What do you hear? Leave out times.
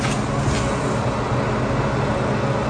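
Steady whir and hum of cooling fans in a rack of running servers and network equipment.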